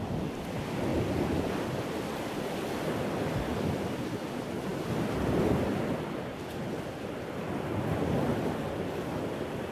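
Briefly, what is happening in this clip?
Sea waves washing onto a beach.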